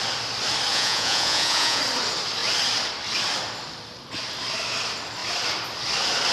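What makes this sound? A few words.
RC car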